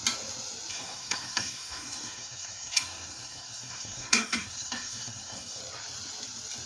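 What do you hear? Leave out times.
Jalebi deep-frying in hot oil in a steel pot, a faint steady sizzle, with scattered sharp clinks of metal tongs against the pot as the pieces are turned and lifted out.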